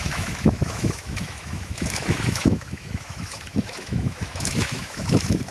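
Wind buffeting the microphone in uneven low gusts while out on the water in a boat.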